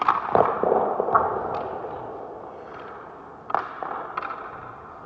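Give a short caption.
Hockey pucks and sticks striking hard: a string of sharp cracks and knocks.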